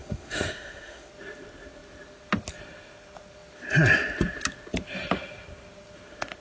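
Scattered clicks and soft knocks of a phone being handled and shifted on a car's dashboard, in a quiet cabin. About four seconds in there is a short low vocal sound with a falling pitch.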